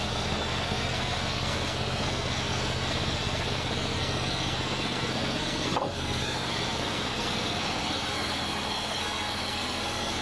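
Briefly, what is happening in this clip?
Large band sawmill running with a steady drone while a durian wood plank is fed through the blade.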